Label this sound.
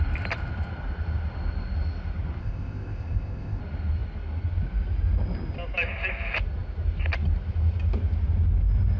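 rumble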